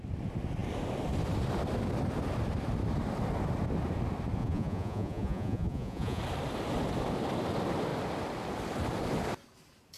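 Sea surf breaking and washing up a sandy beach, a steady rushing wash that swells again about five and a half seconds in and cuts off suddenly near the end.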